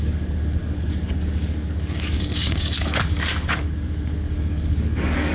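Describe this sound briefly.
Paper pages of a printed manual being handled and turned.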